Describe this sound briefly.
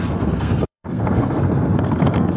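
Wind rushing over the microphone with road and traffic noise from a moving two-wheeler, broken by several sudden cuts to silence where short clips are joined.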